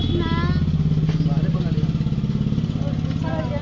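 A small engine running steadily nearby, a low, even, pulsing hum, with faint voices in the background.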